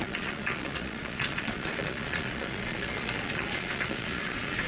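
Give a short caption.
Typhoon rain and wind.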